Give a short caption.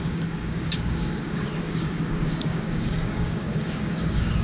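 Outdoor ambience.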